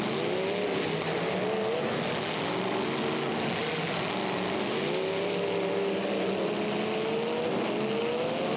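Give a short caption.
Demolition derby cars' engines running hard through open exhaust stacks, revving up and down again and again, several at once.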